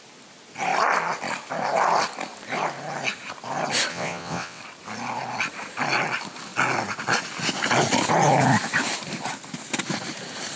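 Two dogs play-fighting, growling in irregular bursts with scuffling in the snow, starting after about a second of near silence and loudest near the end.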